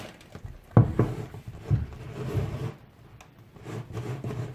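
A round, film-wrapped smartwatch box is set down on a wooden tabletop, giving a sharp knock about a second in and a couple of lighter taps. Soft handling and rubbing follow as it is turned and straightened.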